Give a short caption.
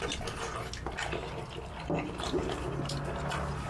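Close-miked eating of fish cake in soup.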